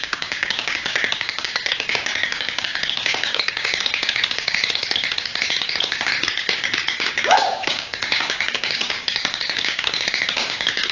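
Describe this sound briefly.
Tap shoes with metal taps striking a hard floor in an improvised tap solo: a fast, unbroken stream of taps for most of the time.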